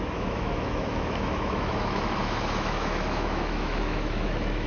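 Heavy diesel dump trucks driving past close by, their engines running steadily. The engine noise swells about halfway through.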